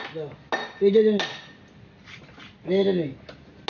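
Irregular sharp metallic clinks of metal tools striking, each with a brief ring. Two short bursts of a man's voice, about a second in and near three seconds, are louder than the clinks.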